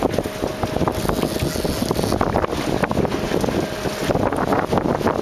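Wind buffeting the microphone on an open boat at sea: a rough, fluttering rush broken by many small crackling pops.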